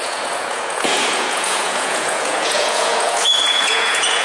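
Table tennis balls clicking off bats and tables over the busy din of a sports hall with several matches in play. About three and a half seconds in comes a sharp hit, followed by a short high ringing tone.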